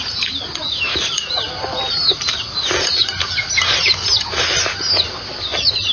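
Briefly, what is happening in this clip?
Chickens clucking and peeping, many short high calls, over a steady high-pitched hum. Occasional sharp clicks and chewing come from eating with chopsticks from a bowl.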